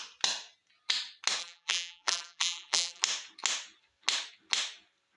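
Foil-wrapped plastic surprise egg shaken hard in the hand: about a dozen sharp crackling rattles, two to three a second, as the wrapper crinkles and the toy capsule knocks inside.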